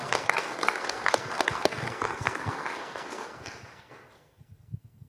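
Audience applauding, the clapping starting at once and dying away about three and a half to four and a half seconds in.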